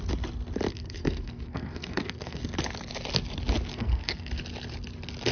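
A VHS tape's plastic clamshell case and its packaging being handled: a steady run of crinkling and small sharp clicks, with a louder click about three seconds in and another near the end.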